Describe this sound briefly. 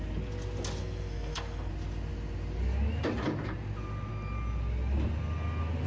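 Wheel loader's diesel engine running and revving under load as it lifts and dumps a bucket of leaves into a rear-loader garbage truck's hopper.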